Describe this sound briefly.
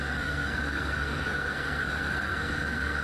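Rotax 912 four-cylinder four-stroke engine and propeller of a weight-shift microlight trike running steadily in level flight, with steady wind rush over the open cockpit.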